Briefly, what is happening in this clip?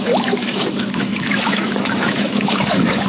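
Water lapping and trickling against the hull of a small outrigger canoe, with scattered light knocks and clicks, over a steady low hum.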